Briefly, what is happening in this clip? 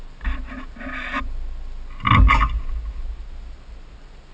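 A few short scrapes and rubs from a GoPro camera strapped to a ceiling fan, over a low steady rumble.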